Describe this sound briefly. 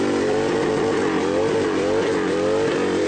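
Harley-Davidson V-twin engine held at high revs through a burnout.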